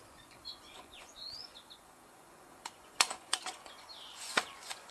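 Birds chirping faintly, then a handful of sharp, separate clicks and knocks, about seven over three seconds; the hammer drill is not running.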